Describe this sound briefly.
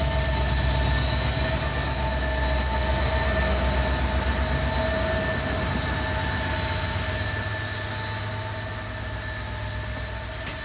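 WDP4D diesel-electric locomotive's 16-cylinder two-stroke engine pulling a passenger train away from a station.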